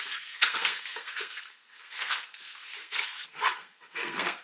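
Rustling and knocking from a bag and belongings being lifted, moved and rummaged through: a string of irregular, short scuffs and rustles.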